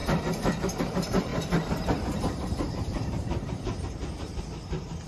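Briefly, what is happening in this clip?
The 150 Case steam traction engine working under load as it pulls a gang plow, its exhaust chuffing in a fast, even beat.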